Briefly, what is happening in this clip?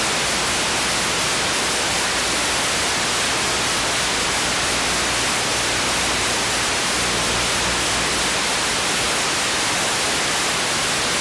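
Loud, steady static hiss, the noise of an analog video link's audio channel carrying no sound.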